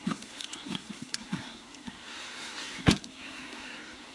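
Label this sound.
insects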